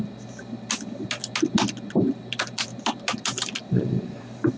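Typing on a computer keyboard: a run of quick, irregular key clicks that starts about a second in and stops near the end.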